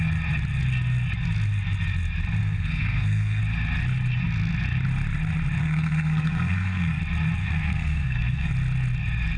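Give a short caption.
CFMOTO ZForce 550 side-by-side's single-cylinder engine running steadily while driving a dirt trail, heard from inside the cab.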